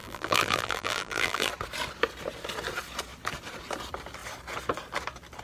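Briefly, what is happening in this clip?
A sheet of white paper being folded and creased by hand into a pleated origami model: irregular rustling and crinkling, with occasional sharper crackles.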